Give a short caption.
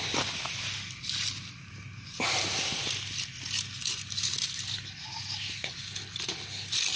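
Footsteps walking over dry grass and soil at a steady pace, with a steady low hum underneath.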